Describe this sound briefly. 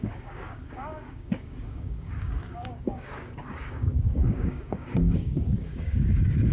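Footsteps on a corduroy road of loose wooden logs across a bog, with scattered knocks as the logs shift underfoot, and wind buffeting the microphone in gusts.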